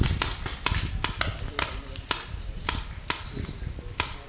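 Paintball markers firing: a quick, irregular run of sharp pops, about fifteen in under five seconds, some close together.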